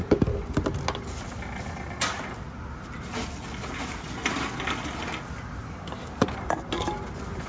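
Plastic bottles and an aluminium can being fed into a Tomra T-90 reverse vending machine's intake: sharp knocks and clatters as the containers go in and land on the rollers, over the steady low hum of the machine's conveyor.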